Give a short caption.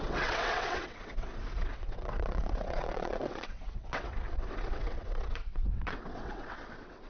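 Skateboard wheels rolling over rough street asphalt with a steady gritty rumble, broken by several sharp clacks of the board on the pavement.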